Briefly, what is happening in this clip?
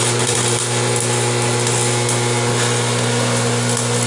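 AC stick-welding arc from an old Marquette 180 Special buzz-box welder set at 110 amps, welding cast iron. A few short sputters come as the arc is struck.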